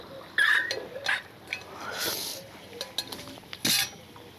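Fishing tackle being handled at a seat box: scattered small clicks and clinks, a brief rustle about halfway through, and one sharp knock near the end, the loudest sound.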